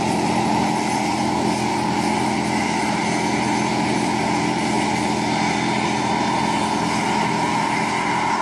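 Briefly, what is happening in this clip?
Large radio-controlled scale helicopter running steadily as it lifts off and flies low.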